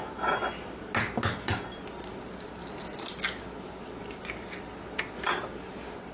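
A few light clicks and taps of a small glass dish on a countertop and an egg being tapped and cracked into it.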